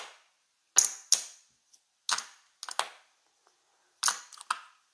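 Casino chips clacking together as they are picked up and restacked by hand: a series of sharp clacks in small clusters about a second apart.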